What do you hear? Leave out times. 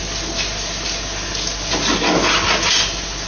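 Carving knife slicing through a braised veal roast and scraping against a wooden cutting board: a few short, scattered strokes over a faint steady hiss.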